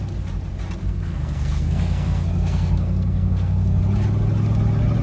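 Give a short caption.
Toyota Land Cruiser 100's V8 engine running under way, with tyre and road noise on a gravel track, heard from inside the cabin.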